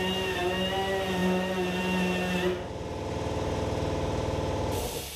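Pneumatic grinder running at high speed, cleaning burrs and rust off sheet metal to prepare it for welding. Its tone drops and changes about three seconds in, then it spins down and stops near the end.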